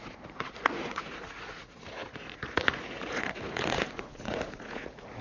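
A headrest's new seat cover rustling and crinkling as it is stretched and worked over the headrest by hand. There are a couple of sharp clicks, the loudest about half a second in and about two and a half seconds in.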